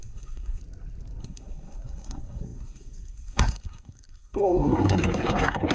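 Muffled underwater water noise heard through a diving camera, a low rumble with scattered ticks and one sharp crack just before the middle. From about four and a half seconds in, a much louder rush of bubbling, gurgling water with a wavering tone in it takes over as the diver nears the surface.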